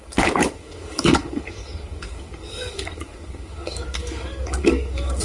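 Two sharp clicks about a second apart from the magnetic snap closure of a red leather Gucci Rajah tote as it is worked open and shut, then soft handling noise of the leather bag.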